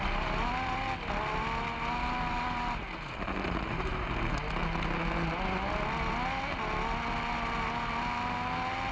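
A kart cross's Yamaha MT-09 three-cylinder motorcycle engine, heard onboard at race pace. Its pitch climbs steadily and drops sharply at each upshift, several times, with a brief lift off the throttle about three seconds in.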